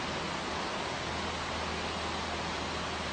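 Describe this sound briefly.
Steady hissing machine noise with a low hum from an aluminium door lock-hole drilling machine left running while measurements are taken.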